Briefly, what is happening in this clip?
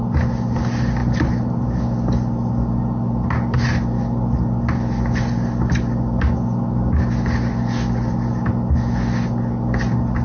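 Hands mixing flour and water into a sticky dough in a plastic tray: rubbing and scraping of dough and flour against the plastic.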